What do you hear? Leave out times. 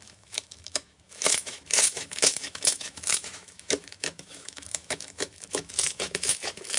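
Fingers pressing and squishing slime: a few sharp wet pops.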